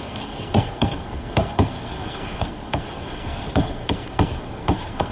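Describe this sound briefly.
Pen nib tapping and stroking on the glass of a Wacom Cintiq 27 QHD Touch pen display while painting in colour.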